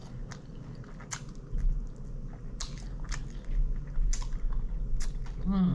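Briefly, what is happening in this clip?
A person biting and chewing fried chicken up close, the crisp breading crunching in many short, irregular clicks.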